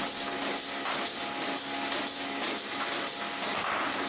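Milking parlour machinery running: a steady hum with a regular, rapid hissing tick, about three a second, of the type the milking-unit pulsators make.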